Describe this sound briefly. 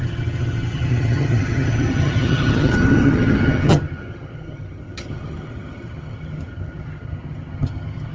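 A car's engine running close by and growing louder.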